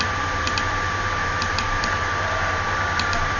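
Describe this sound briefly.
Light scattered clicks of a computer mouse, several in quick pairs, over a steady low electrical hum and hiss.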